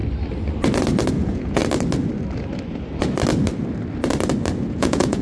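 Fireworks display: five quick volleys of sharp crackling bangs, each a rapid cluster of reports, about a second apart over a steady low background noise.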